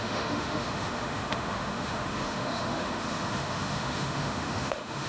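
Steady ballpark background with faint distant chatter, then one sharp crack near the end as the pitched baseball makes impact.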